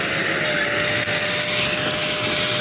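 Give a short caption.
JCB backhoe loader's diesel engine running steadily while its excavator bucket digs wet mud, with a steady whine over the engine drone.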